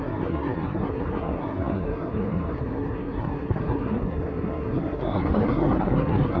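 Riding on a motorcycle: wind rushes over the microphone with the bike's engine running steadily underneath. The rush gets louder and rougher about five and a half seconds in.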